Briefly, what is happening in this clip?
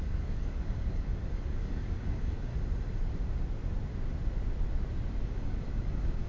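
Steady low rumble of a Honda CB150R's single-cylinder engine and the surrounding motorbike and car traffic at low speed, as picked up by an action camera's microphone.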